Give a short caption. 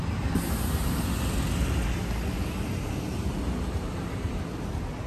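City bus driving by on a street: a steady low rumble of engine and tyres.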